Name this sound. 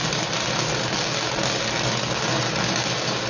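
welder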